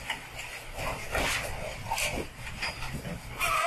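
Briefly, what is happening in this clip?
Low murmured voices with rustling and short knocks and bumps of handling close to the microphone, in a room with a little echo.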